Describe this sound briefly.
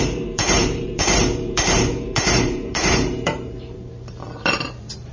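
Hammer blows on the steel front suspension of a Honda Civic EG, metal on metal with a ringing after each.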